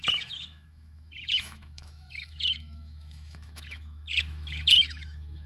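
Budgerigars calling: five short, harsh chirps about a second apart, over a low steady hum.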